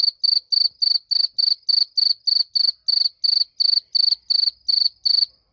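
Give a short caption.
A cricket chirping loudly.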